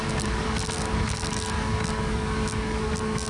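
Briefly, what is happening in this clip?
Running sound of a JR West 117 series electric train at speed, heard from inside the car: a steady rumble of wheels on rail with scattered clicks.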